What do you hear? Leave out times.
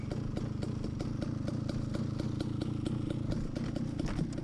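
Off-road motorcycle engine running steadily at low, trail-riding revs.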